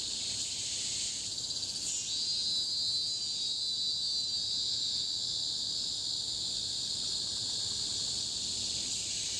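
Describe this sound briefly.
Loud, continuous, shrill chorus of tropical cicadas.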